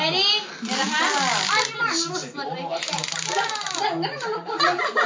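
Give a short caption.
Several people talking and laughing over one another.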